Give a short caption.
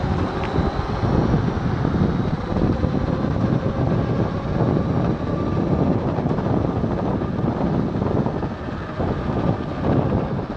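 Wind buffeting the microphone and road rumble from a Kaabo Wolf Warrior X Pro electric scooter riding at speed, with a faint steady whine from its hub motors.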